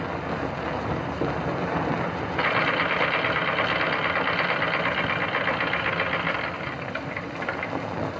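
Treadle sewing machine running with a rapid, even clatter, starting about two and a half seconds in and easing off about six and a half seconds in, over the steady hiss of an old film soundtrack.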